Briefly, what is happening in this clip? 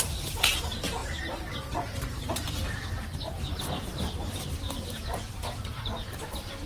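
Chickens clucking faintly, with a few sharp clicks.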